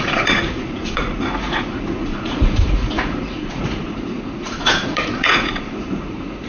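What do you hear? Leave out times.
Metal spoon clinking and scraping against stainless-steel ring molds while thick cream filling is spooned in. The light taps come scattered.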